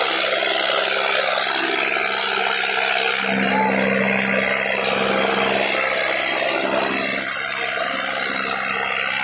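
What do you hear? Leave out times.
Diesel tractor engine running steadily under heavy load while pulling two disc harrows through the soil.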